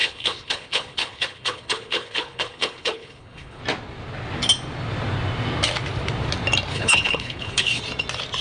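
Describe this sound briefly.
Ice being crushed in a metal shaker tin.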